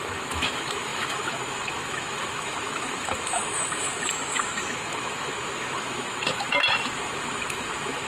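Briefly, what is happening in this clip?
Small forest stream running steadily, with scattered small ticks and a steady high whine.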